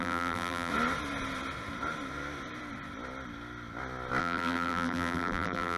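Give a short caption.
Dirt bike engine heard close from the rider's helmet, revving up and dropping back again and again as the throttle is opened and closed, the pitch climbing in each pull and falling between them.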